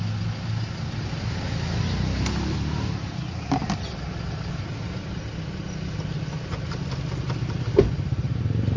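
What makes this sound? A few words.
road traffic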